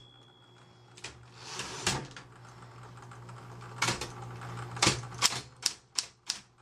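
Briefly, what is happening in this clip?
Smith-Corona Electra 120 electric typewriter being typed on, its keys and typebars striking in irregular bursts over the steady hum of its motor.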